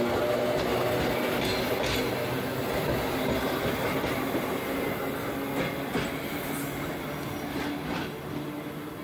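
ER2 electric multiple unit rolling past and pulling away: irregular wheel clicks over the rail joints over a steady hum, growing fainter as the train recedes.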